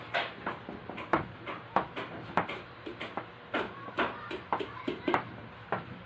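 A run of irregular sharp clicks and knocks, about two or three a second, over a faint steady hum.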